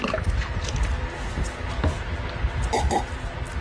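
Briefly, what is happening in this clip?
A man drinking water from a glass, with liquid sounds and scattered small clicks and knocks of the glass and tableware.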